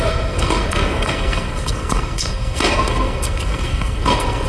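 Tennis ball being struck by rackets and bouncing on an indoor hard court during a rally: a few sharp pops, the loudest about three seconds in.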